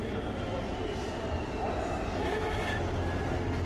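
Steady low rumble with indistinct voices of people around. A faint high tone glides slowly down over the first couple of seconds.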